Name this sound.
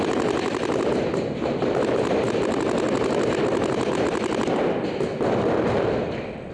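paintball marker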